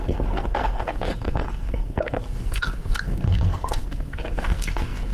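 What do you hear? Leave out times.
Close-miked mouth sounds of a person eating: irregular crunching and wet chewing clicks as food is chewed with the mouth closed.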